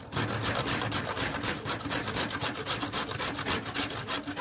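Something hard being grated by hand on a kitchen grater: steady rasping strokes, about five a second, starting a moment in. It is hard going, like grating rocks.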